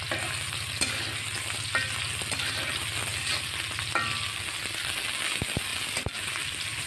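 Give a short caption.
Sliced onions sizzling in hot oil in a metal kadai while a metal spatula stirs them.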